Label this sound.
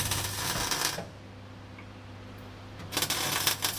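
welder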